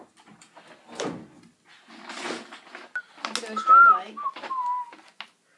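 A person whistling a short phrase of a few notes that step down in pitch, about three seconds in. Soft breathy rustles and a few light clicks come before and around it.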